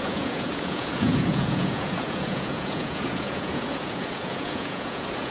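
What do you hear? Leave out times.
Steady heavy rain with thunder rumbling several times.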